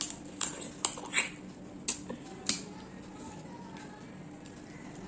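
Close-miked eating sounds: about six sharp clicks and smacks of chewing prawns with rice in the first three seconds, over a low steady hum.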